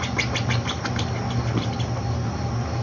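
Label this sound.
vocal call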